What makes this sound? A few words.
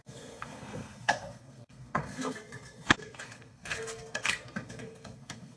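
couscoussier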